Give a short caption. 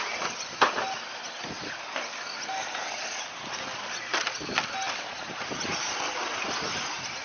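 1/10-scale electric radio-controlled short course trucks racing on a dirt track: a steady high whine and hiss of motors and tyres on dirt. Occasional sharp knocks stand out.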